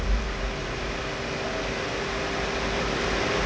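Steady hiss with a low hum and a faint steady tone, like air conditioning or equipment noise, swelling slightly toward the end.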